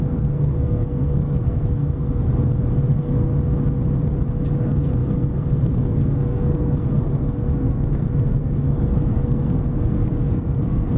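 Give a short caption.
Airbus A330 cabin noise heard from a window seat beside the engine on approach to landing: a loud, steady rumble of the engines and the airflow.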